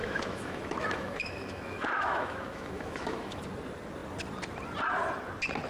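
Tennis rally: a ball struck back and forth with rackets, several sharp hits about a second or so apart, with softer bounce clicks between them. Crowd applause begins near the end as the point finishes.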